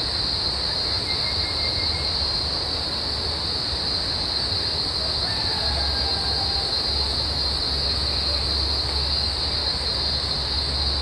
種瓜路, 埔里鎮桃米里, Taiwan - Early morning
Cicada sounds, Bird calls, Early morning
Zoom H2n MS+XY
Puli Township, Nantou County, Taiwan